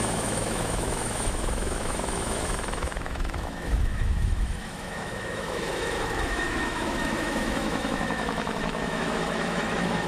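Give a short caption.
Helicopters lifting off and hovering one after another: rotor and turbine/engine noise with a steady low hum whose pitch shifts several times.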